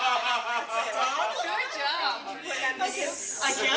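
Group chatter: several people talking over one another, with chuckles.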